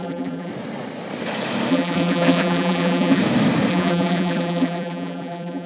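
Ocean surf breaking against a rocky shoreline: one wave's rush swells up about one and a half seconds in, holds for a couple of seconds, then dies away.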